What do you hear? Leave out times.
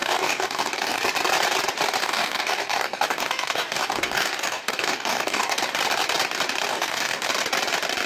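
A long belt of firecrackers going off in a continuous, rapid crackle of bangs, dense and steady without a break.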